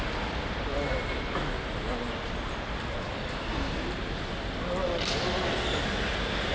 Paris soundwalks in the time of COVID-19 - Tuesday afternoon soundwalk in Paris in the time of COVID19: Soundwalk
"Tuesday afternoon soundwalk in Paris in the time of COVID19": Soundwalk
Tuesday, October 13th 2020: Paris is scarlett zone fore COVID-19 pandemic.
Round trip walking from airbnb flat to Gare du Nord and back.
Start at:3:24 p.m. end at 4:24 p.m. duration 59’53”
As binaural recording is suggested headphones listening.
Both paths are associated with synchronized GPS track recorded in the (kmz, kml, gpx) files downloadable here:
For same set of recordings go to:
France métropolitaine, France, 13 October 2020, 15:24